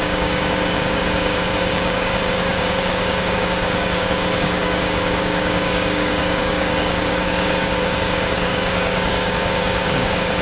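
Steady room tone: a constant electrical hum made of several unchanging low tones over an even hiss.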